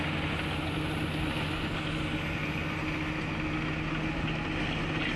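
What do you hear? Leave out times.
Komatsu crawler bulldozer running, its diesel engine working under load with track clatter as the blade pushes and spreads soil.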